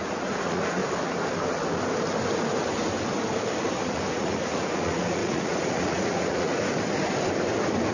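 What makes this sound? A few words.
stream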